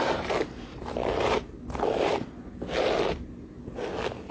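Hairbrush drawn through long hair in about five strokes, roughly one a second.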